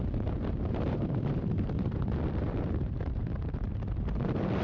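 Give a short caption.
Wind rushing over a skydiver's camera microphone during the descent.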